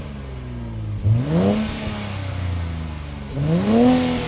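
Nissan Z's twin-turbocharged 3-litre V6 revving. Its pitch sweeps sharply up twice, about a second in and again near the end, and holds steady in between.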